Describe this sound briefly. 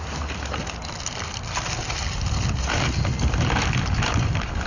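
Newspaper being crumpled and packed by hand into the mouth of a clay chiminea, rustling and crackling irregularly, with a few sharper crackles.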